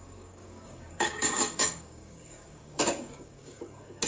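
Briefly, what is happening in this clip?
Metal spoon clinking and scraping against a cooking pot while bulgur pilaf is stirred, in a few quick clusters of sharp clinks.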